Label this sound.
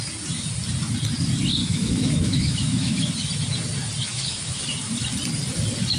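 water buffalo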